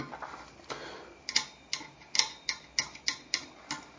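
Multimeter probe tips clicking against metal pins and pads on an amplifier circuit board: a run of about ten sharp ticks in the second half, with no continuity beep, as there is no short from the supply to ground or the heatsink.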